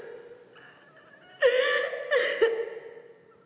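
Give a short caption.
A woman crying hard.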